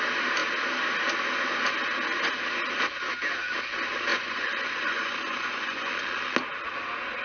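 President Zachary T CB radio hissing with open-squelch static through its speaker, with a short click at each step as the channel knob is turned down to channel 19. Near the end a sharper click comes as the FM button is pressed, and the hiss turns duller.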